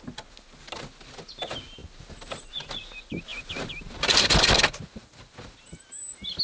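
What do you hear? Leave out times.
Wooden handloom in use: scattered knocks and clatter of the wooden frame and beater.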